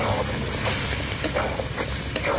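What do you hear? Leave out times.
Chicken curry sizzling and bubbling in a large metal kadai with a little water just added, while a spatula stirs it, scraping and clicking against the pan many times.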